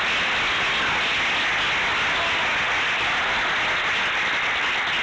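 Audience applauding loudly and steadily, a dense clatter of many hands clapping at once.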